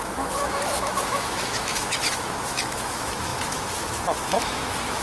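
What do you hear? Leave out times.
Chickens clucking.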